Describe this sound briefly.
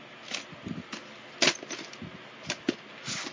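VHS tapes in their cases being picked up and turned over by hand: a series of light, irregular clicks and knocks.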